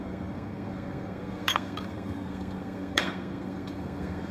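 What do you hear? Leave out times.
A metal spoon clinks lightly against a small steel pot and a ceramic plate as oil is spooned over a dish. There are several short clinks.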